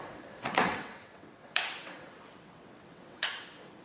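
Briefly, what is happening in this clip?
A few separate sharp clicks and knocks.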